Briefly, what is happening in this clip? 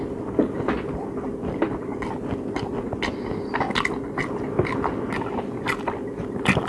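A man chewing and eating crab meat close to the microphone.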